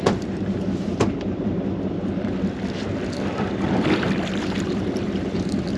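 A boat engine running steadily with a low, even hum. Two sharp clicks sound over it in the first second and a half.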